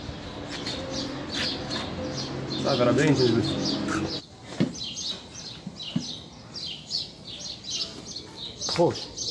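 Small birds chirping repeatedly in quick, short notes, over a low steady hum that cuts off abruptly about four and a half seconds in. A voice is heard briefly in the background.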